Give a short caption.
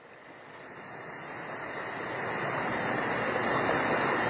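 Insect chorus.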